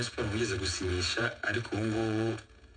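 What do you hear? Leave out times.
Speech: a voice talking with a radio-like sound.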